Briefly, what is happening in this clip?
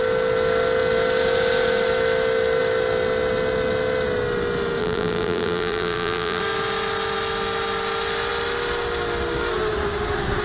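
Blade 200 QX quadcopter's brushless motors and propellers whining steadily, heard close up from on board.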